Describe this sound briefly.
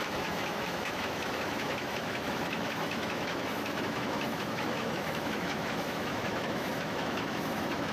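Diesel engine of a Ghazi tractor running under load while its front-mounted chain reaper cuts standing wheat, with a fast, even rattle from the cutter.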